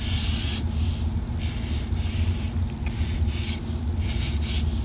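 Black Sharpie felt-tip marker drawing on paper: several short scratchy strokes, each lasting under a second, over a steady low hum.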